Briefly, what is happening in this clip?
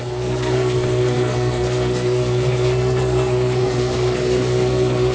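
Honda-engined portable water transfer pump running steadily at a constant pitch, pumping water out of the bilge.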